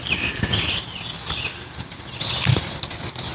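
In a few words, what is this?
baby bird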